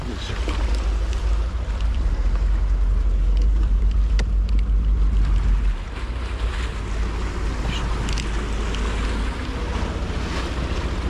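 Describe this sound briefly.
Boat engine running close by, with waves and wind buffeting the microphone.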